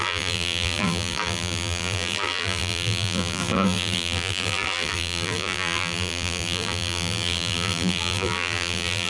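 Light, irregular taps and rustling of hands and utensils handling salad ingredients, with a few sharper clicks.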